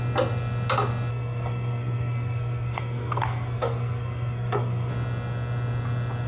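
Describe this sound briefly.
A wrench tightening the 7/16 bolt on a Troybilt tiller's clutch-cable bracket: irregular sharp metal clicks and taps.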